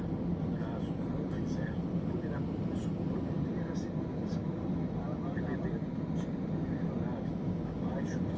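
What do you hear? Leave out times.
Steady cabin roar of a jet airliner climbing after takeoff: engine and airflow noise heard from inside the cabin, with faint passenger voices over it.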